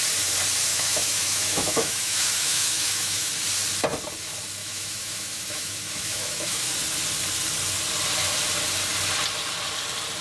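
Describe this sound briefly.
Vegetables, mushrooms and sausage sizzling loudly in a hot frying pan.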